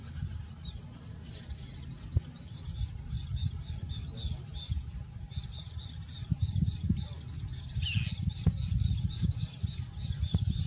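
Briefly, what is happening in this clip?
Outdoor marsh ambience: rapid, repeated high-pitched chirping and a steady high whine.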